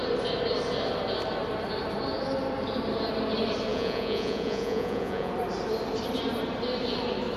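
Steady crowd babble: many overlapping voices at an even level, none standing out as a single speaker.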